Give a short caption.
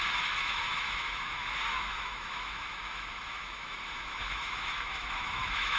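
Wind noise from the airflow of a paraglider in flight rushing over the camera's microphone.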